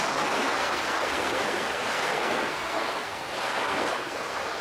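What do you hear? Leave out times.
Sea waves breaking and washing onto a beach.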